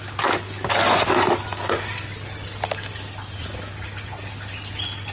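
Granular bonsai planting medium being scooped and poured with a hand scoop. A sharp scrape comes about half a second in, then about a second of crunching rustle, then a single sharp click.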